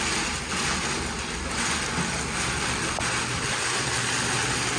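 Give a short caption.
Rustling and scuffling of a litter of Petit Basset Griffon Vendéen puppies tugging and tumbling over a fabric play tunnel on a hard floor, a continuous rustle that swells and eases as they wrestle.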